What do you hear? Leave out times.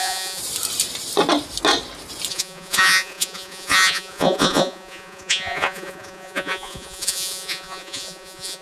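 Cutlery clinking and scraping against plates as noodles are eaten, a string of sharp, irregular clicks.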